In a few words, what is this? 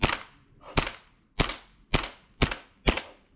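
airsoft pistol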